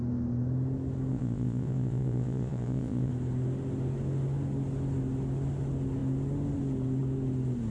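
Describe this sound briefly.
Jet ski engine running at speed while towing, its note wavering up and down with the throttle over the rush of water and spray.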